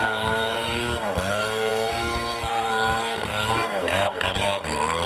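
Two-stroke chainsaw running near full throttle while cutting into a large trembesi (rain tree) trunk. Its pitch sags about a second in as the chain loads up in the wood, then recovers. Near the end the revs dip and pick up several times, then begin to fall away.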